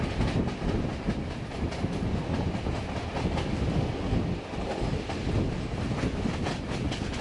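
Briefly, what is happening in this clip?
Passenger train's wheels running over the rails at speed: a steady rumble with the clickety-clack of wheel sets striking rail joints, heard from an open carriage window.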